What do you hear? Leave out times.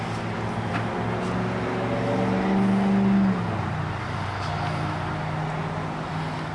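A motor vehicle's engine runs.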